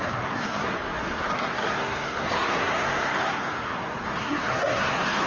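Ice hockey skates hissing and scraping across the ice, with a few sharp clicks of sticks and puck.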